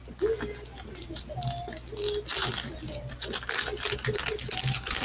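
A trading card pack wrapper torn open and crinkled in gloved hands: a few small crackles, then from about two and a half seconds in a dense run of loud tearing and crinkling.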